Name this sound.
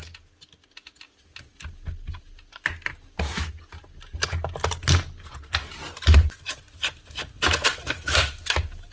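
drill-driver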